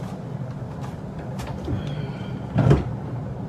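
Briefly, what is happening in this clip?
Kitchen wall cabinet door opened and closed.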